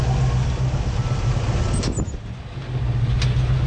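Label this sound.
truck engine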